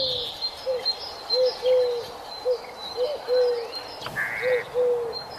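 Birds calling: about ten short, low notes, each rising and falling, at irregular intervals, over faint high chirps.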